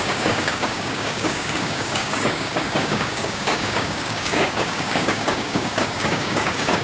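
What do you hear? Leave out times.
Hailstorm: hailstones pelting down and striking the ground and surfaces, a dense patter thick with sharp ticks.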